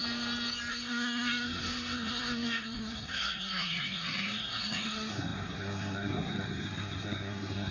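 Flexible-shaft rotary tool whining as its bit works a silver ring, the pitch dipping briefly under load about two and a half to three and a half seconds in. About five seconds in it gives way abruptly to a bench polishing motor running with a lower, steady hum as its buffing wheel spins.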